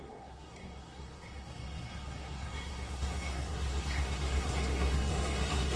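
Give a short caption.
EMD diesel freight locomotive Boston & Maine 327 sounding its multi-note air horn in the grade-crossing pattern: long, long, short, long. After the last blast the rumble of its diesel engine grows louder as it reaches the crossing and passes.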